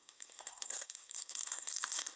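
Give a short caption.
Crinkly plastic gift packaging being torn open and rustled by hand, in irregular bursts of tearing and crumpling.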